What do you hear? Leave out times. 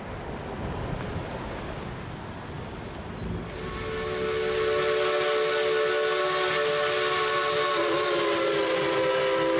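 A steam locomotive's chime whistle blows one long multi-note blast with a hiss.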